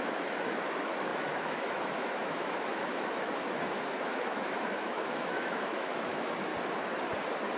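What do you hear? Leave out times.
Shallow river flowing over stones and around a line of stepping stones: a steady, even rushing of water.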